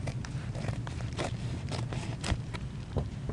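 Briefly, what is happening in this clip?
A mailed card package being handled and opened: scattered light clicks and taps.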